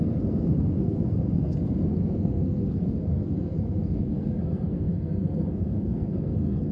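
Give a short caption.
Inside the cabin of an Airbus A319 at takeoff thrust: the steady, loud rumble of the jet engines and rushing air through liftoff and climb-out.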